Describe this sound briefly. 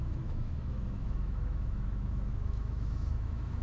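Mercedes-Benz Actros truck's diesel engine and road noise heard inside the cab while driving at low speed, the engine note slowly rising and falling.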